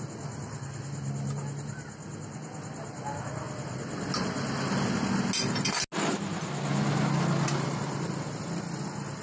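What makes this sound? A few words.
drill stand lever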